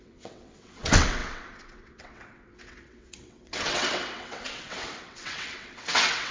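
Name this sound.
door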